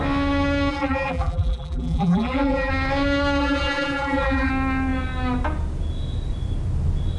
Mladinska, Maribor, Slovenia - late night creaky lullaby for cricket/15
cricket outside, exercising creaking with wooden doors inside